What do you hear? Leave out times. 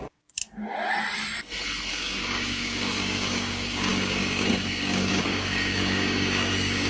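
Workshop power tools working metal.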